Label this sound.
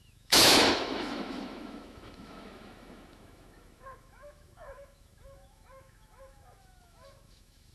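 gunshot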